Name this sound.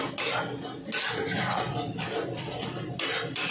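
spatula and pan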